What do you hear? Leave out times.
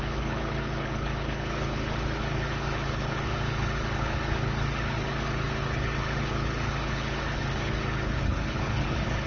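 Huskee gas log splitter's small engine running steadily as rounds are split.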